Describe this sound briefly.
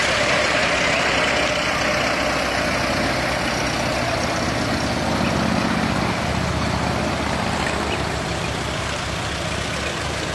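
Ford Model T four-cylinder side-valve engines running as the cars drive slowly past one after another.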